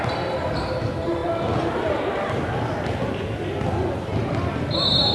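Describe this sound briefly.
A basketball being dribbled on a hardwood gym floor, with voices of players and spectators echoing in a large hall.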